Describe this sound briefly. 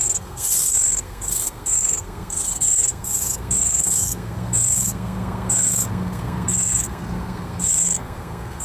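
Northern cardinal nestlings begging.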